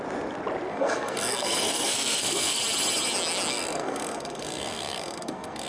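Fly reel's click-and-pawl drag buzzing for about two and a half seconds, swelling and then fading, as a hooked coho salmon is played on the line. A steady rush of river water runs underneath.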